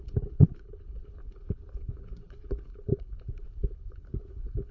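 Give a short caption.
Underwater sound through an action camera's housing: a low rumbling water noise with a steady hum, broken by frequent irregular knocks and clicks.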